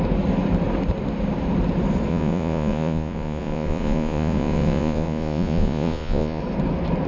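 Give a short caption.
Wind rushing over the microphone of a camera riding on a racing bicycle at speed, a steady low rumble mixed with road noise.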